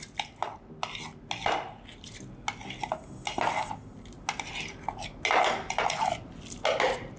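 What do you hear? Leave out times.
A spoon scraping and clinking against cookware as seasoned, par-cooked rice is spooned into a rice cooker pot of boiling water.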